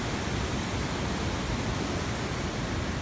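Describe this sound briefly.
Tall waterfall pouring down a rock face into a pool: a steady, unbroken rush of falling water.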